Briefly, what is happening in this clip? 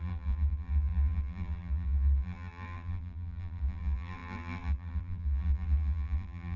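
Street stock race car engine heard from inside the cockpit under a heavy, steady low rumble.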